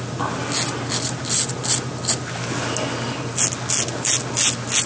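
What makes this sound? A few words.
safety razor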